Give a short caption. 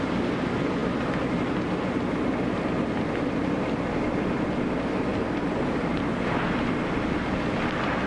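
A steady, loud engine roar.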